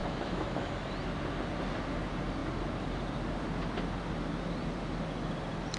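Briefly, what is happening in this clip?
Southern Class 377 Electrostar electric multiple unit running towards the listener over pointwork: a steady rumble of wheels on rail with a low hum and a few light clicks.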